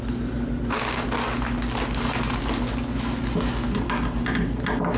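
Mailer bag crinkling and rustling as it is handled and cut open with scissors, with many small clicks, starting about a second in.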